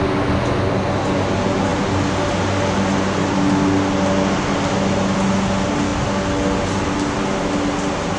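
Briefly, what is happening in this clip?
Steady machinery hum with several low, level tones, running unbroken and fairly loud.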